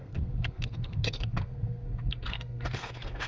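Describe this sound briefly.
Steel bolts and washers clinking and knocking against an aluminium engine block as its halves are bolted together, with a cordless driver whining in several short runs as it spins bolts in.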